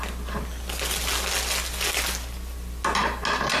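Plastic bag crinkling in one hand while small steel drill-guide bushings are handled and fitted into an aluminium dowelling jig, with a few sharp clicks near the end.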